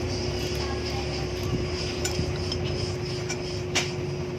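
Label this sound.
dishes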